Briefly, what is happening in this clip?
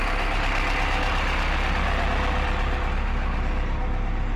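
A motor vehicle's engine idling steadily, a constant low drone with a haze of background noise over it.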